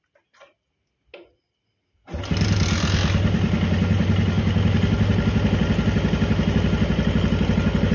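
Yamaha Jupiter MX's 135 cc single-cylinder four-stroke engine starting about two seconds in after a few faint clicks, then settling into a steady, evenly pulsing idle. The engine is freshly rebuilt with a new cylinder block set, timing chain, conrod and crank bearings.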